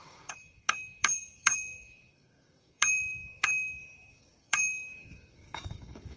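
Metal spoon striking the bars of a small toy xylophone: about seven ringing notes, four in quick succession, then three more spaced out, each dying away. This is the signal meant to tell the cats it is their turn to eat. Near the end come soft irregular taps and rustles.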